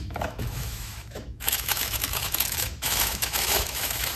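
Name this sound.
plastic sleeves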